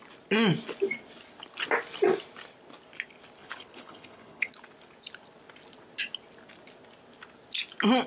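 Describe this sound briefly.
Close-miked chewing and biting of Korean fried chicken, heard as irregular short mouth clicks and crunches.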